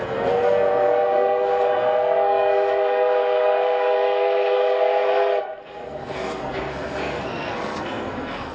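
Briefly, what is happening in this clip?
Steam locomotive whistle.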